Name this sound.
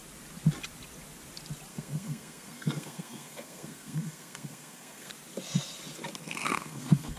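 wind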